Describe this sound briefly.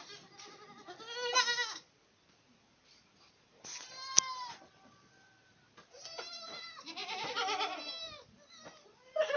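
Boer goat kids bleating, several wavering calls coming in overlapping bunches from more than one kid.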